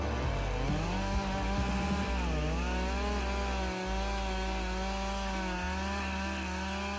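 Stihl chainsaw at full throttle cutting into a standing pine trunk. It revs up about half a second in, its pitch dips briefly as the chain loads up in the wood, then it holds steady.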